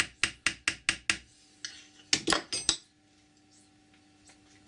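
Small hammer tapping, metal on metal, on an Allen key seated in a seized, crud-filled Allen head bolt on a lathe compound slide's gib strip, to shock it loose. A quick run of about seven light taps, then a few slower ones, stopping about three seconds in.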